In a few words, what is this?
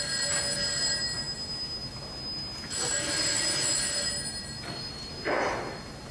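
telephone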